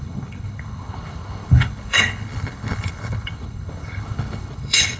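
A metal spoon clinking against a plate of pasta twice, about two seconds in and again near the end, with a soft knock just before the first clink.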